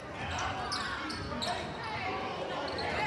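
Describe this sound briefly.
Basketball game in a gymnasium: the ball dribbling and sharp sneaker and ball sounds on the hardwood floor, mixed with indistinct voices of players and onlookers calling out, echoing in the hall.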